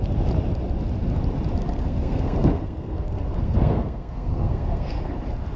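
Wind buffeting the microphone of a camera moving fast downhill on a ski run, mixed with the scrape of sliding on packed snow. The noise swells twice, about two and a half and three and a half seconds in.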